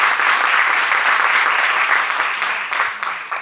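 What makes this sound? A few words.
audience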